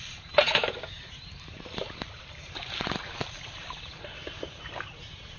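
Shallow pond water splashing and sloshing, with a sharp, loud splash about half a second in and another burst of splashing about two and a half seconds in.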